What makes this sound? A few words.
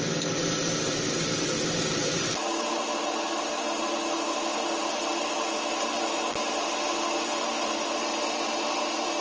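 background noise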